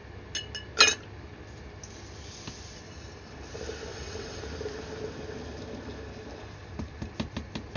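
A small diecast car body dropped into a glass jar of liquid, giving a sharp glassy clink about half a second in, just after a lighter tap. A quick run of light clicks follows near the end.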